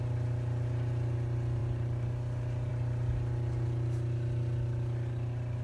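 Steady drone of a boat's running engine machinery: a loud, even low hum with several steady tones above it.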